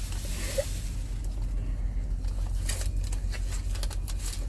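Rustling and short clicks of a zippered wallet and paper money being handled, over a steady low hum in the truck cab.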